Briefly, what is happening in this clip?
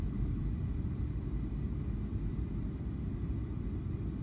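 Steady low rumble of a Boeing 757-300 in motion, its Rolls-Royce RB211 engines running, heard from inside the cabin.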